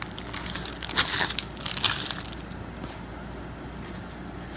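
Plastic wrap crinkling and tearing as it is pulled off a deck of playing cards, a run of crackles that stops about halfway through.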